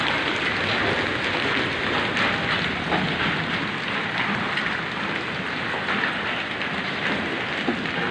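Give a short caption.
Hailstorm with heavy rain: a dense, steady patter of rain and hailstones striking the ground, with many small sharp hits and a few louder ones standing out.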